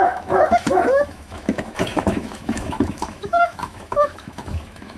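Feral-dog puppies eating raw meat and bone, with sharp chewing and crunching clicks. A quick run of short whines comes in the first second or so, and two more brief whines come around the middle.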